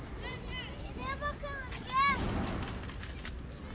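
Stray cat meowing at a person about five times in quick succession, short calls that rise and fall in pitch, the last and loudest about two seconds in: begging for food or attention.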